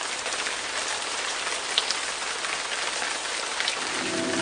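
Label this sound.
rain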